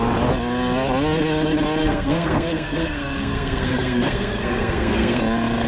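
Kawasaki KX 125 two-stroke dirt bike engine being ridden hard, revving up and dropping back several times as the throttle is worked and gears change.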